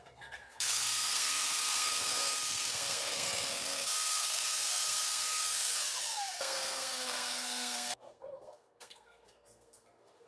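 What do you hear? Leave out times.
High-speed electric power tool running in long bursts, a steady whine over loud hissing noise. It starts and stops a few times, and in the last burst the whine falls in pitch as the motor winds down before it cuts off.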